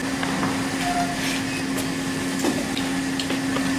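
A steady low hum throughout, with scattered small clicks and taps of people eating rice and curry by hand from plates.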